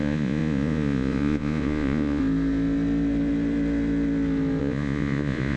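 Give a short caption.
Sport motorcycle engine heard onboard at track speed, its revs rising and falling repeatedly as the rider works the throttle and changes down from fifth to third gear for corners.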